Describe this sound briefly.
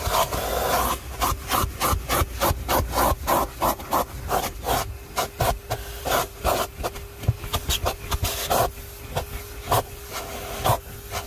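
Vacuum cleaner with a crevice tool working car carpet. A steady motor hum runs under rushing suction air, and the air is choked and released again and again as the nozzle is pressed against and dragged across the carpet pile.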